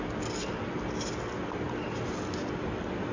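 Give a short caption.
Kitchen knife cutting a hand-held onion into fine dice: runs of crisp clicks and snips as the blade goes through the layers, in bursts with short pauses between.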